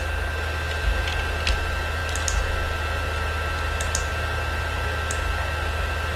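Scattered computer mouse clicks and a keyboard key press, about nine sharp clicks at uneven intervals. A steady low hum and faint high whine run underneath.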